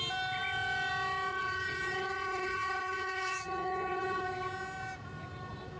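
Horns blowing long, steady notes, several overlapping at different pitches, over street traffic noise; they stop about five seconds in.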